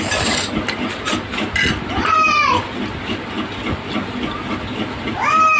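A cat meows twice, about three seconds apart, each call short and rising then falling. Light clinks of a fork and spoon on metal plates come in between.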